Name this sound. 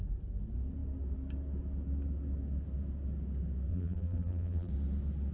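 rumble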